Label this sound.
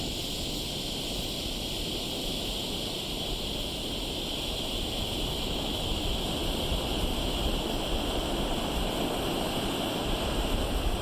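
Bengal flare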